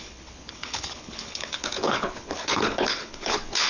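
Paper and stationery being handled on a desk: light rustling of paper and a string of small taps and clicks, sparse at first and busier from about two seconds in.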